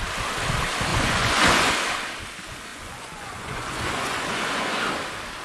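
Small waves washing onto a rocky, pebbly shore, swelling loudest about one and a half seconds in and again more softly near the end, with wind rumbling on the microphone.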